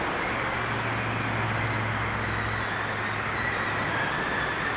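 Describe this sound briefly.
Steady outdoor rush of storm wind mixed with distant engine and traffic noise.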